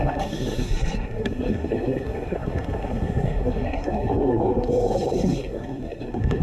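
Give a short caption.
Scuba diver breathing through a regulator underwater.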